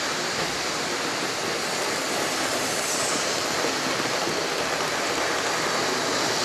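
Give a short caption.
OO gauge model trains running on the layout.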